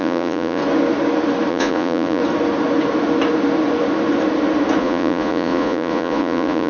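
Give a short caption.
Solar inverters and their transformer running, a steady hum and whir with several steady tones held throughout.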